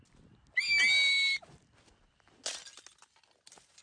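A loud, high-pitched shriek held for just under a second, followed about two seconds in by a short, harsh crash-like noise and another brief noise burst near the end.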